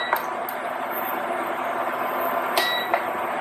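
Bacon frying in a skillet, a steady sizzle, with four light clicks and clinks as asparagus spears are handled on a wooden cutting board.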